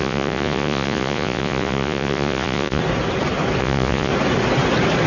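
Rain falling steadily, an even hiss with no distinct drops standing out.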